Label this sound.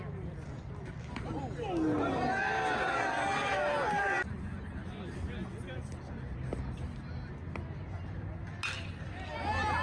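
baseball bat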